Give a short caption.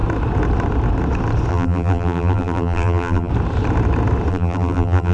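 Steady rumble of tyre and wind noise from a Quest velomobile rolling on asphalt at about 42 km/h, heaviest in the low end.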